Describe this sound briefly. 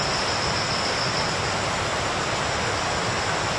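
Tropical forest ambience.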